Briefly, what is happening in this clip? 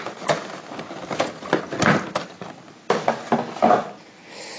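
Packaging crinkling and rustling by hand as a boxed figurine is unwrapped, in irregular bursts with a few sharper crackles.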